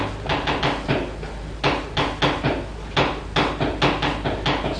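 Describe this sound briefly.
Woven titanium exhaust heat wrap rasping as it is pulled tight and wound around a steel exhaust header.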